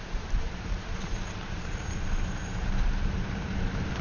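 Wind buffeting the microphone: a loud, gusty low rumble that rises and falls unevenly.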